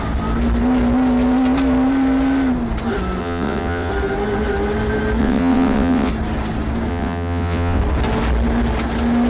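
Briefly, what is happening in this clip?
Peugeot 306 rear-wheel-drive rally car's engine, heard from inside the cabin, revving hard as it drives a gravel stage. The pitch climbs and falls again and again, dropping sharply at several gear changes, while gravel rattles under the car.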